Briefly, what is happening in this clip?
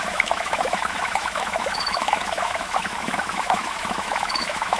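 Swimming pool water trickling and lapping steadily, full of small splashes.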